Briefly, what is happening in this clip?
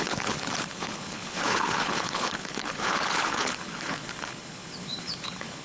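Rustling and scuffling in three bursts of quick clicks and crackles, with a quieter stretch between them in which two faint, short, high chirps are heard.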